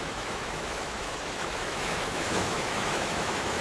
白沙灣 Sanzhi Dist., New Taipei City - The sound of the waves